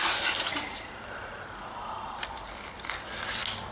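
Cardboard gift box being opened by hand: a short burst of scraping and rubbing in the first second as the flap and contents are handled, then a few fainter rustles near the end.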